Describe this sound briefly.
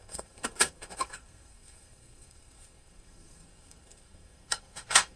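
Plastic air deflector of a Power Mac G5 being worked loose and lifted out of the aluminium case: three clusters of sharp plastic clicks and clatter.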